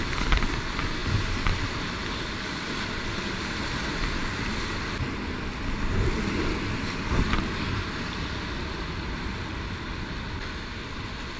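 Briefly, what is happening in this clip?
Rushing whitewater of a flooded creek splashing around a kayak close to the microphone, with frequent low thumps of water and paddle strokes.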